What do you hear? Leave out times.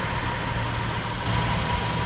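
A car engine idling.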